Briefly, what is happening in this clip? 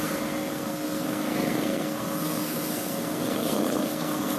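Ginger kitten purring softly in its sleep.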